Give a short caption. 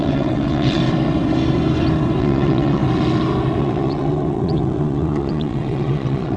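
Moki 250 five-cylinder radial engine of a large-scale RC Stearman PT17 model biplane running steadily in flight.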